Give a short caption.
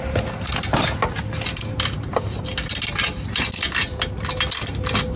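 Socket ratchet clicking and metal tools clinking as the exhaust header nuts are worked off their studs. The clicks are irregular.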